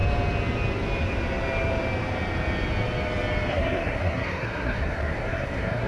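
Jet aircraft engine noise: a steady low rumble with several high whining tones that drift slowly down in pitch, the whole sound gradually easing off.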